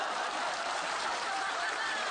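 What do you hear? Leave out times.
Audience applauding steadily, with faint voices mixed in.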